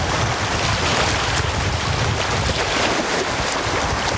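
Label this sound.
lake waves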